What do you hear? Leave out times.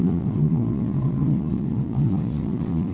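Hino Poncho small route bus driving at a steady speed, heard from inside the cabin: a continuous low engine and road rumble, with a few faint clicks from the interior.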